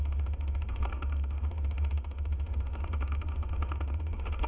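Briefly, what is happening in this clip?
A vehicle engine running steadily while moving slowly, under a heavy, constant low rumble.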